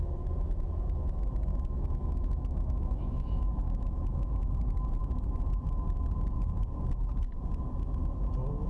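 Car driving in slow traffic, heard from inside the cabin: a steady low rumble of engine and road noise, with a faint thin steady whine running through it.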